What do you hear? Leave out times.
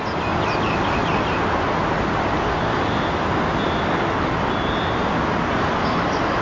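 Steady jet-engine noise from a Boeing 777 taxiing at low thrust.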